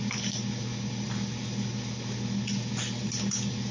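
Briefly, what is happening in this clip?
Eating sounds.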